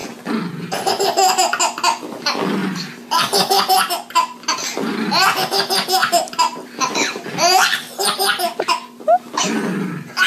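Baby laughing hard in repeated bursts of belly laughter.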